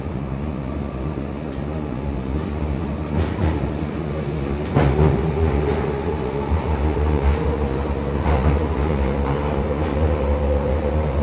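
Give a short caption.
Tokyo subway train running, with an even rumble throughout.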